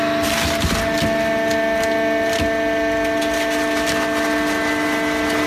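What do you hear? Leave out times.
Hydraulic paper baler running: a steady motor and pump hum made of several held tones that shift a little as the machine works, with scattered clicks and knocks.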